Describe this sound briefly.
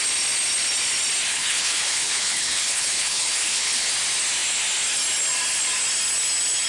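DeWalt angle grinder with a segmented cup wheel grinding rust and paint off a steel fire escape post: a loud, steady grinding noise with a thin high whine.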